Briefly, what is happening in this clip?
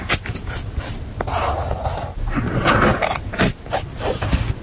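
Paper and sticker handling on a journal page: stickers peeling off their backing and fingers rubbing them flat, heard as irregular scratchy rustles and small taps.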